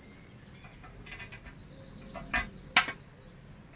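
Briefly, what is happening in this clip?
Scattered sharp clicks and taps of small parts and tools being fitted to a battery charger's metal case.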